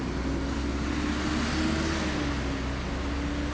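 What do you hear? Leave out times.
Road traffic passing close by: cars, a truck and a bus driving past with engine and tyre noise.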